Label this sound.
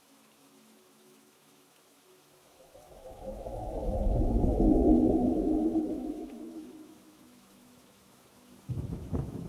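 thunder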